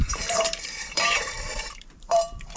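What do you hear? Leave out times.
Metal pots and utensils knocking, clinking and scraping, with water splashing and dripping.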